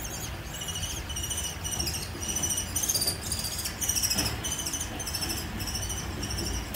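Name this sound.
bird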